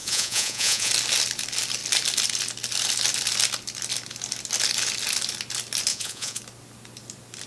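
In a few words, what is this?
foil bag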